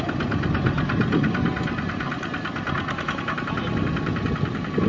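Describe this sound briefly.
Single-cylinder diesel engine of a two-wheel tractor (power tiller) chugging at an even, fast beat as it hauls a trailer loaded with rice sacks.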